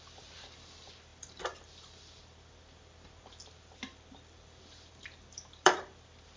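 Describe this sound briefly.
Scattered clinks and scrapes of cutlery against dishes and food containers during a meal.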